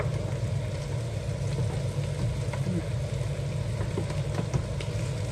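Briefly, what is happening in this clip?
Sliced fatty meat sizzling in a frying pan as its fat renders out, stirred with a wooden spoon that knocks against the pan a few times.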